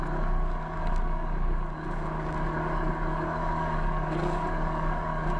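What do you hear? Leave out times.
Polaris RZR side-by-side engine running steadily as the machine drives a rough dirt trail, with knocks and rattles over the bumps.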